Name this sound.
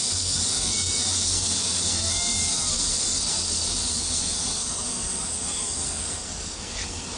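insects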